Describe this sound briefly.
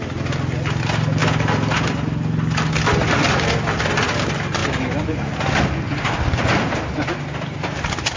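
Zebra doves (perkutut) cooing in breeding aviary cages, with scattered short knocks and rustles.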